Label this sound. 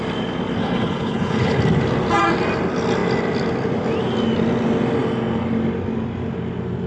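vehicle horn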